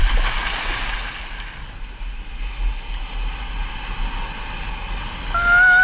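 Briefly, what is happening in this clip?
Rushing surf and splashing whitewater around a kayak riding breaking ocean waves, with a low rumble throughout.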